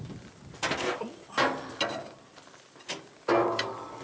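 Hand cross-cut file scraping across a cast-iron manifold mating surface in a few separate strokes, cutting away old gasket fused into the iron. The last stroke, near the end, is longer and carries a ringing tone.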